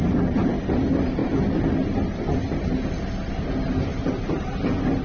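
JR Central 313 series electric train running over points and rail joints, heard from inside the front car. A steady low rumble is broken by irregular clicks and clatter from the wheels.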